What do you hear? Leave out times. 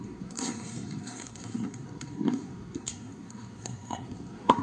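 A person biting and chewing pieces of clay cookie made of Cambrian clay, with irregular crunches and wet mouth clicks.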